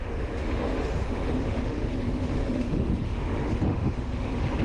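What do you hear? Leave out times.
Mountain bike rolling fast downhill on a dirt trail: continuous tyre rumble and wind buffeting the microphone, with a steady hum and two brief dips in the noise.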